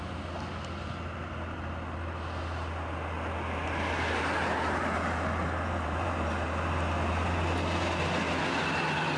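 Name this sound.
truck engine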